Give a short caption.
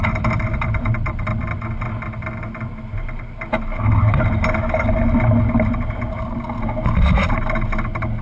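Wind buffeting a camera mounted high on a small sailboat's mast, rising and falling in gusts, with scattered knocks and rattles from the mast and rigging.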